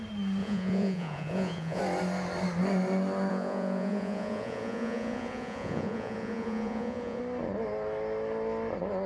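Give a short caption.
Rally car engine at high revs.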